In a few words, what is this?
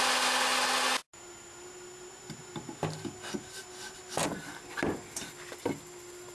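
CNC router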